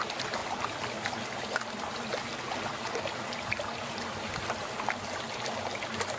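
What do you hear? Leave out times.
Muddy water swirling in a whirlpool: a steady rushing gurgle with many small splashes and ticks.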